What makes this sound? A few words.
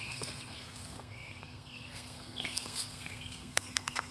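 bird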